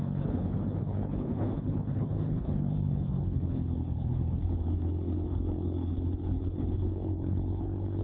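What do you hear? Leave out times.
Honda Monkey 125's single-cylinder four-stroke engine running while the bike is ridden. The engine note holds steady for long stretches and shifts in pitch a few times.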